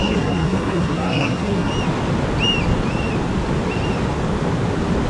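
Ocean surf washing steadily over a rocky tidepool shore, with short rising-and-falling bird calls several times in the first four seconds.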